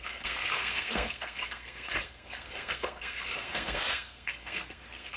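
Cardboard shipping box being torn open by hand along its tear strip: tearing and scraping of cardboard with scattered clicks, the loudest about three and a half seconds in.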